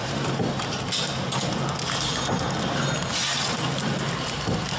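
Horizontal flow wrap packing machine running: a steady low hum with irregular mechanical clicks and ticks, and a brief hiss about three and a half seconds in.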